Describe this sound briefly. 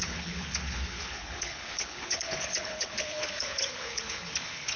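Common marmosets giving short, high-pitched clicking chirps.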